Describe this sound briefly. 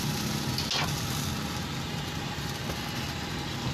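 Egg and burger buns frying on a flat griddle with a steady sizzle, broken by scattered clacks and scrapes of a metal blade against the griddle plate.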